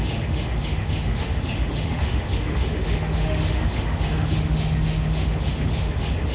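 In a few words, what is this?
bird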